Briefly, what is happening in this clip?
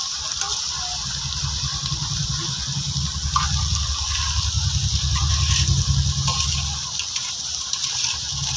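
Hog plum pickle sizzling steadily in an aluminium pot.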